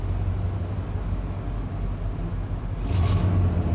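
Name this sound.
pickup truck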